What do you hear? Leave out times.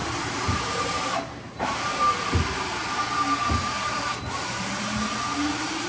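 Johnford VMC 2024 vertical machining center running, its CAT 40 spindle at the top speed of 6,000 RPM giving a steady whine.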